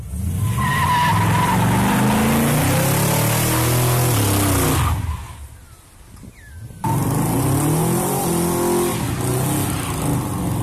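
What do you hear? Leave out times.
Chevrolet Corvette C3's V8 revving hard through a burnout, its rear tyres spinning and squealing on the asphalt, the engine pitch rising and falling.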